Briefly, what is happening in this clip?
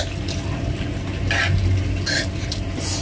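Metal spoon stirring fried rice with egg in a metal pan, clinking and scraping against the pan at irregular moments, over a steady low hum.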